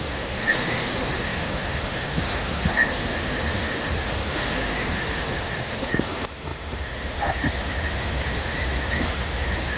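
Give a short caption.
Night insects, crickets, chirping in a steady high trill, with a low rumble underneath.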